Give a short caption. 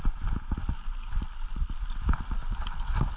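A mountain bike and its handlebar-mounted camera rattling and knocking as the bike rolls over bumpy grass, a fast, irregular clatter over a low rumble.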